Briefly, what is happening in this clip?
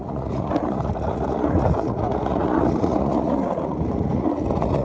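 Skateboard wheels rolling steadily over pavement, a continuous rumbling roll with a few sharp clicks now and then.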